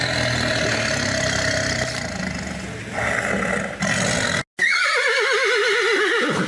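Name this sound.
tiger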